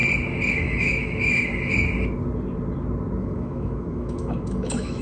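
A high chirping sound from a video clip, repeating steadily about twice a second for roughly three seconds and then stopping, heard through a tablet's small speaker; a few faint clicks near the end.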